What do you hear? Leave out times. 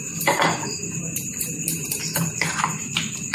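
Metal spoon scraping and clinking against a ceramic bowl while thick mustard paste is worked over pieces of hilsa fish.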